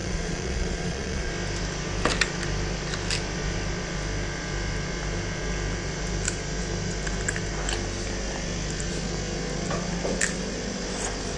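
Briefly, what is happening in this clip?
Steady low mechanical hum, with scattered light clicks and taps as a plastic ice cube tray of ice is handled.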